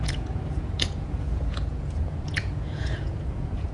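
Gum chewing close to the microphone: a few short, sharp wet clicks about once a second, over a faint low hum.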